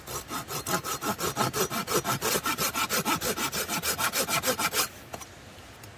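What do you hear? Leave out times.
A small folding saw cutting through a thin branch with quick back-and-forth strokes, in three runs.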